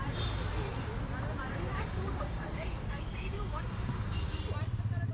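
Steady street traffic, with a constant rumble of engines from passing motorbikes and other vehicles, and voices talking in the background.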